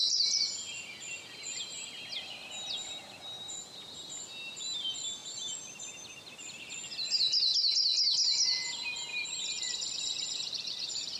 Pre Dawn Perch Lake
Pre Dawn Morning Chorus recording, May 2nd 2010, Length 1 minute (sample) Fostex FR2LE Rode NT4 Mic with blimp.